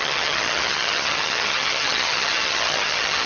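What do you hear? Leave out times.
Radial aircraft engine in a pulling tractor running at full power under load, very loud and dense.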